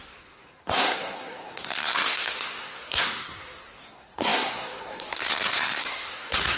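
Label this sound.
fireworks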